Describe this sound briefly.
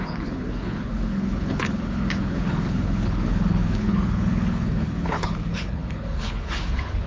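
Cats eating wet food from a plate.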